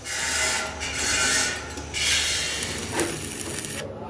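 Arc welding on sheet steel: the arc crackling and hissing in short runs of under a second each, about three in a row with brief breaks between, over a low steady hum.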